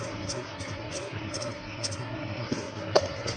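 Chilli flakes being shaken from a plastic jar into a glass bowl: a run of light ticks, two or three a second, with a sharper click a little past two and a half seconds in, over a steady low hum.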